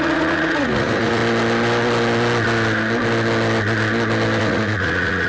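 Pit bike's single-cylinder engine heard from on board at high revs, with wind rush on the microphone. The revs drop sharply about half a second in, then hold fairly steady with two brief dips.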